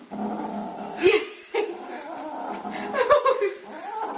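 Kitten growling and yowling in a wavering drawn-out voice while gripping and biting a piece of food, the sound of a kitten guarding its food. A few sharp clicks come through.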